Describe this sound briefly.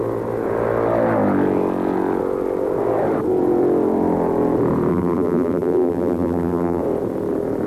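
Engines of 500 cc Formula 3 racing cars at speed, the note rising and falling as they accelerate and lift through the corners.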